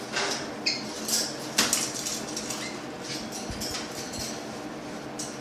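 Caiques tugging and crumpling a paper towel through the bars of their wire cage: a run of crinkling rustles and light metallic clatters, the loudest about one and a half seconds in, with a short high squeak about half a second in.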